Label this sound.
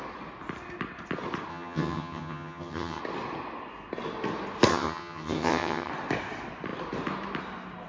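tennis ball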